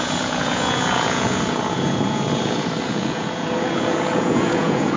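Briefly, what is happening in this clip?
Align T-Rex 700 radio-controlled helicopter flying 3D manoeuvres.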